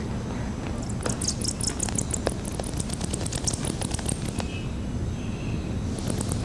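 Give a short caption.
Vampire bat sounds.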